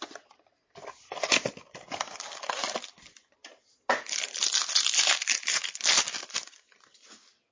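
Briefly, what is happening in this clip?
Panini basketball trading card box and foil pack wrapper being torn open by hand.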